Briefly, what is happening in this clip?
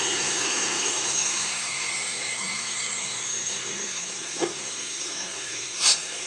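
Handheld rotary multitool running, its high whine sliding slowly down in pitch as the speed is turned down.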